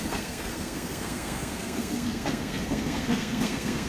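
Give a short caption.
Tejas Rajdhani's LHB passenger coaches rolling past, wheels clicking steadily over the rail joints above a continuous low rumble.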